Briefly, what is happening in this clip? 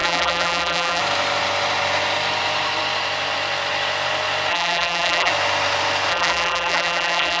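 Mastercraft 4-inch belt and disc sander running steadily with nothing being sanded: an even motor hum with the whir of the spinning belt and disc. It sounds loud in the basement.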